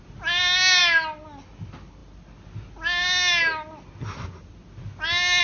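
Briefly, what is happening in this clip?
A cat meowing.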